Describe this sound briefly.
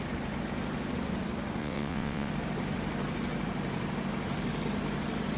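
A boat engine running steadily, a low even hum under a steady hiss.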